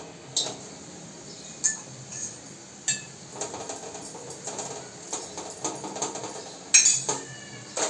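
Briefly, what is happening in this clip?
Steel kitchen utensils clinking and clanking: a spoon against small steel bowls, and small pots and plates being set down, in irregular clinks with a few louder clanks scattered through.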